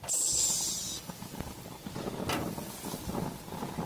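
Hot dogs sizzling as they go onto the hot grate of a propane gas grill: a sudden loud hiss about a quarter second in that fades over the next second into a fainter sizzle.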